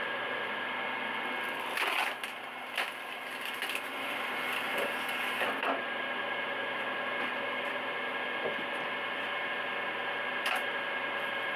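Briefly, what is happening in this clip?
Electric-motor-driven threaded-cone (screw) log splitter splitting knotty logs: a run of sharp cracks and splintering as the wood bursts apart.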